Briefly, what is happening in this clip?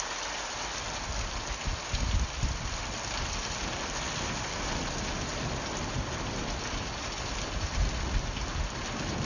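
Heavy rain falling steadily.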